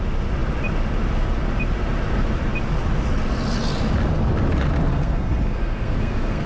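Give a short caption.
Car driving on a highway: steady road and wind noise heavy in the low end.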